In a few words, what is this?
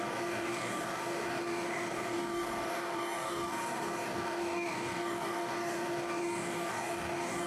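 vacuum cleaner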